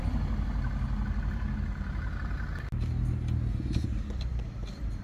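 Mercedes-AMG GT's twin-turbo V8 running with a deep note as the car pulls past at low speed. About three seconds in the sound cuts abruptly to a second car's engine running, with a few sharp clicks over it.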